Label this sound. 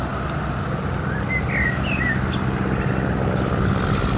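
aircraft engine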